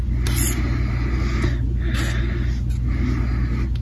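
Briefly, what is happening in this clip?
A metal palette knife scraping and stirring dry cobalt blue pigment powder into a small amount of liquid watercolor binder on a tempered glass sheet. The strokes are short and scratchy.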